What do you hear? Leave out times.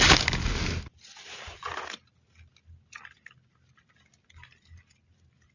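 Rustling and crunching of wet leaf litter as a hand clears dead leaves and pulls up a white mushroom.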